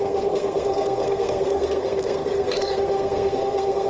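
Janome electric sewing machine running steadily while sewing a decorative stitch: an even motor hum with fast, regular needle ticking.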